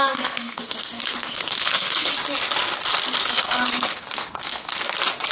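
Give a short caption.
The crinkly packaging of a 25-piece pack of toy army soldiers being torn open and handled by hand, in repeated bursts of crackling crinkles. A child's voice makes sounds without clear words in between.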